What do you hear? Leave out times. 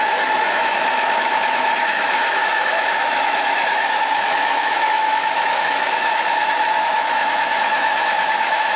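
Ring-die animal feed pellet mill running steadily under load while it produces pellets, with a constant high whine over a steady mechanical rush.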